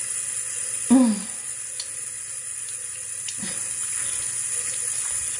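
Tap running steadily into a bathroom sink while a face is washed over it. About half a second in, a short, loud voiced sound, with a fainter one later.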